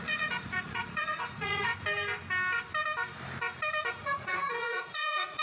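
Multi-tone 'telolet' bus horn playing a fast tune of short notes, about three or four a second, each a steady pitch, over a low vehicle rumble.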